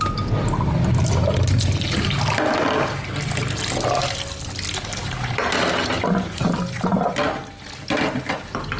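Tap water running and splashing as chilies are rinsed by hand in a sink, in uneven sloshes and splashes that ease off briefly about seven and a half seconds in.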